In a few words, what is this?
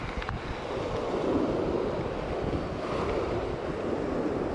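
ocean waves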